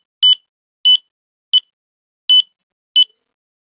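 Fingertip pulse oximeter beeping in time with the heartbeat: about seven short, identical high beeps, roughly one and a half a second, each marking a detected pulse while it takes an oxygen-saturation reading.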